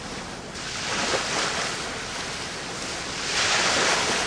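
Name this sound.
waves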